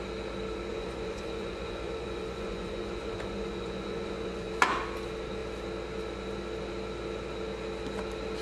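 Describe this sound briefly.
A steady hum runs throughout, broken by a few sharp metal clinks of hand tools on the small ATV engine's starter parts.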